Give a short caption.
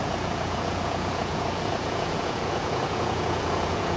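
Large diesel trucks of a road convoy moving slowly past at close range.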